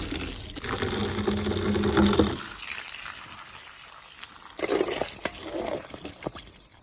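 Water running and splashing: it eases off partway through, comes back suddenly, then cuts off abruptly near the end.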